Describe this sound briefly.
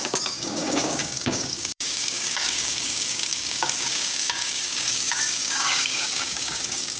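Remora fillets sizzling steadily as they pan-fry in butter and olive oil, with a slotted spatula scraping and tapping the frying pan as they are turned.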